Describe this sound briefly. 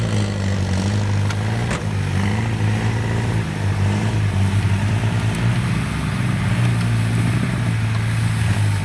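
Lada Niva engine running at low, steady revs in first gear low range as the car crawls through a grassy swamp with barely any throttle. It pulls under load without tearing the turf.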